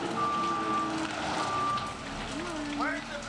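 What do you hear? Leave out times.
Bobcat skid-steer loader's engine running with its reversing alarm beeping in runs of even, steady beeps as the machine backs up, starting and stopping several times.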